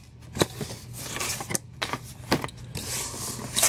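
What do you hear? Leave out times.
Printed cardboard comic storage box being folded together by hand: stiff card scraping, creasing and rustling.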